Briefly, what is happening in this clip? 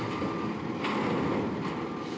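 CCC LET2 front-loader garbage truck at work: diesel engine and hydraulics running while a steel dumpster clangs at the top of the lift.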